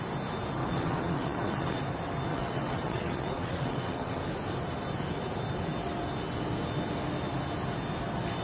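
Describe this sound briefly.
Induction heating and quenching line for rolled steel running: a steady machine noise with a constant high-pitched whine.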